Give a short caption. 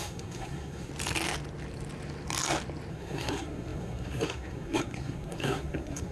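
Someone biting into and chewing a deep-fried prawn dumpling.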